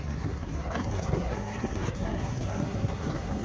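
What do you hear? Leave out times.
Steady outdoor ambience of wind buffeting the microphone over small waves lapping on a choppy pond.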